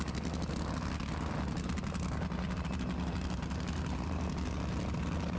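Nitro Funny Car's engine idling steadily and loud as the car rolls back toward the starting line.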